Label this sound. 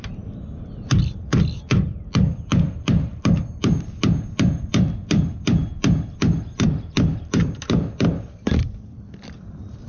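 impacts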